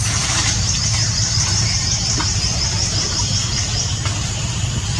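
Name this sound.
monkey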